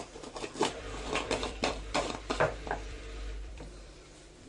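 Red plastic screw lid being twisted shut on a glass instant-coffee jar: a quick run of small clicks and scrapes, plastic on glass. Near the end a steady hiss starts up.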